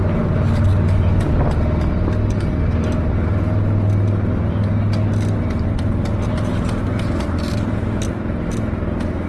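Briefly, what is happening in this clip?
City road traffic with a steady low rumble.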